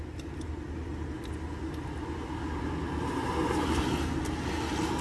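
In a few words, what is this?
car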